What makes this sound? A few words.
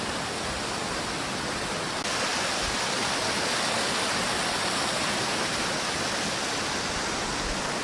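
waterfall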